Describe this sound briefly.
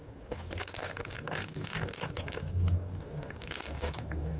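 Scissors cutting into thin plastic packaging and hands crinkling and tearing it open: an irregular run of sharp clicks and crackles.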